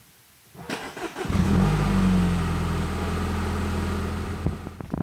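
Mini Countryman's engine starting: a short crank about half a second in, catching with a brief flare in revs that falls back to a steady idle.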